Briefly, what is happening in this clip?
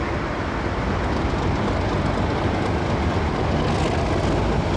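Class 37 diesel locomotive running as it approaches and passes hauling loaded ballast wagons.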